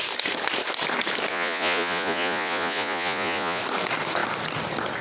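Audience applauding steadily, many hands clapping at once, for a finished stage performance.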